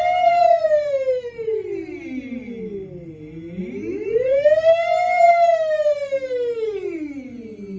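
A woman singing a vocal siren on 'wee', her voice gliding smoothly up to a high note and back down, twice. The second glide fades away at the bottom instead of closing firmly, which the teacher calls dying out of the phrase.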